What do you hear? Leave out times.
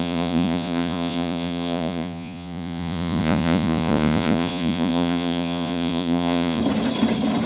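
Excavator diesel engine running under hydraulic load while an ALLU screening bucket's rotating drums sift soil, with earth and stones rattling and clattering through the bucket. The noise dips briefly a few times.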